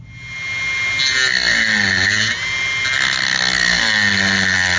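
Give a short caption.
Dremel rotary tool with a cut-off wheel running and cutting notches into the brittle plastic coupling of a coolant hose tee.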